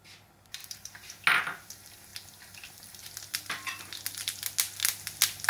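Mustard seeds, urad dal and fenugreek crackling and popping in hot coconut oil in an aluminium pan, with one brief loud burst about one and a half seconds in. Near the end the oil breaks into a loud, dense sizzle as curry leaves go in.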